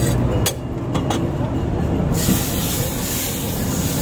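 Hot flat iron griddle hissing steadily, with steam coming off its surface; the hiss starts suddenly about two and a half seconds in. Before it there is busy street-stall background noise with a few sharp clicks.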